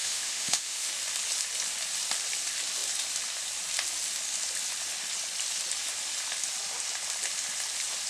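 Pumpkin, potato and prawn curry simmering in a karai over a wood fire: a steady bubbling hiss with a few sharp clicks, and a click near the end as a spoon goes into the pan.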